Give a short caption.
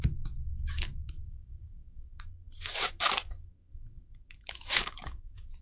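Waxed-paper wrapper of a 1983 Fleer baseball card pack crinkling and tearing as it is opened by hand, in a series of crackling bursts.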